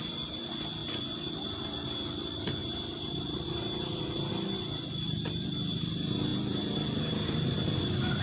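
Chickens clucking and a rooster crowing, getting louder toward the end, with a couple of faint knocks from a hoe working mortar in a wheelbarrow.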